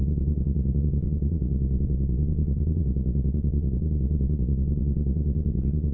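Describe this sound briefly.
Polaris RZR side-by-side engine running at a steady low-speed drone while the machine drives along the trail.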